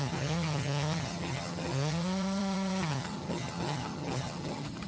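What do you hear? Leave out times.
Two-stroke chainsaw running loud, its engine revved high and let back repeatedly in quick throttle blips.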